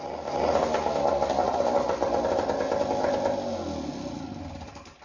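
Small outboard motor running hard on a test stand, its speed climbing about half a second in, holding high, then sinking away until it stops shortly before the end. It is running too fast, which the men say needs adjusting.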